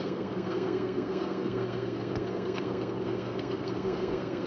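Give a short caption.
Heart-lung machine's bypass pump running with the patient on full bypass: a steady mechanical hum with a few faint clicks.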